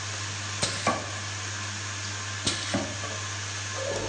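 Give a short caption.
Semi-automatic coffee valve applicator machine running with a steady electrical hum.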